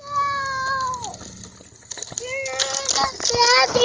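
A young child's long high-pitched call that falls away at its end, then shorter rising calls, over clicking and rattling from a balance bike rolling along the path.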